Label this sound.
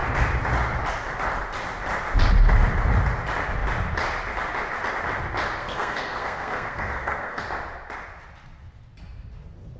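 applause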